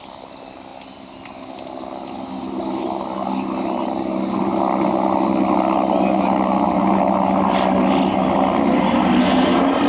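Propeller aircraft engine droning and growing steadily louder as it approaches, with a pitch bend near the end as it passes. Insects buzz faintly at the start.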